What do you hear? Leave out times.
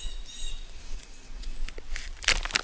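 Cryovac plastic wrap being cut and pulled off two slabs of raw pork spare ribs.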